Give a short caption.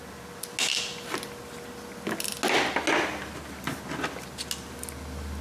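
Small hand tools and phone parts clicking and knocking against a work mat and a plastic tray while a phone is taken apart.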